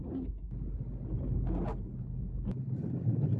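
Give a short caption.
Mitsubishi Delica L400 van heard from inside the cab on a rough track: a low engine rumble with frequent knocks and rattles from the bumps.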